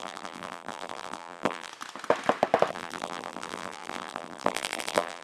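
Paintball markers firing in rapid strings of sharp pops, several guns going at once, with the loudest, densest volleys about two seconds in and again near the end.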